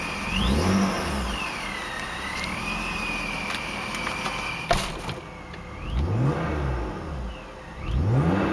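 Supercharged BMW E36 M3 straight-six idling, blipped three times, the revs rising and falling quickly each time. A high supercharger whine follows the revs up and down. A sharp click comes about four and a half seconds in.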